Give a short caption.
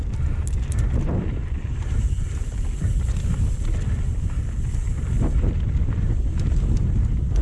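Mountain bike descending a dirt trail: wind rushing over the camera microphone under the rumble of tyres on dirt.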